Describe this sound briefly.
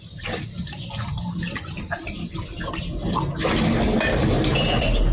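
Tap water running into a kitchen sink while glasses, a jar and ceramic mugs are rinsed by hand, with irregular clinks and knocks as the dishes are handled and set down.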